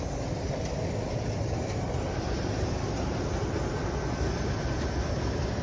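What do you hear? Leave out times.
Steady diesel engine noise heard from a tractor's driver's seat, mixed with a Preet 987 combine harvester running and cutting paddy close alongside.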